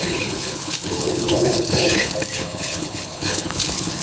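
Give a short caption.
A semolina cheela sizzling in oil on a hot tawa, while a perforated steel spatula scrapes and slides under it against the pan surface.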